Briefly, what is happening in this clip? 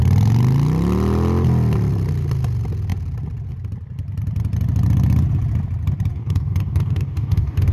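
Harley-Davidson V-twin running through a Vance & Hines Big Radius full exhaust system.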